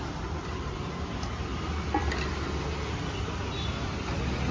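Steady low rumble of road traffic, with a single sharp metal clink about two seconds in.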